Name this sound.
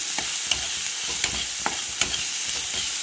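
frying onions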